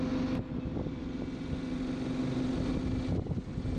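A single-decker bus's diesel engine idling at a stop: a steady low hum, with a couple of brief knocks, one near the start and one just before the end.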